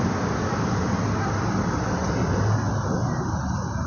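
City street traffic: cars driving past with a steady hum of road noise, the hiss easing off near the end.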